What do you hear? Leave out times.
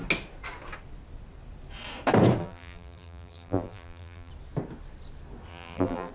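A door being handled and footsteps on a hard floor: a string of separate knocks and thuds, unevenly spaced.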